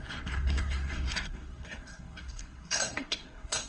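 Small metal clicks and clinks of the mill table's hold-down studs, nuts and clamps being fitted by hand, a quick run of light ticks at first, then a few sharper clinks about three seconds in as an adjustable wrench goes onto a nut.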